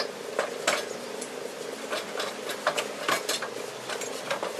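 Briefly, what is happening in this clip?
Irregular metal clinks and knocks as a stripped Suzuki 800cc three-cylinder engine block and loose engine parts and tools are handled and shifted, over a steady hum.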